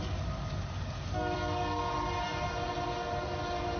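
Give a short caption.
Union Pacific GE freight locomotive's multi-chime air horn sounding three long blasts for a grade crossing, over the low rumble of the passing train.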